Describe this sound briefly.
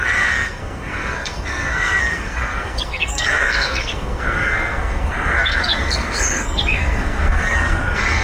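Rooks cawing over and over, harsh calls following one another with short gaps, with fainter higher chirps from smaller birds now and then.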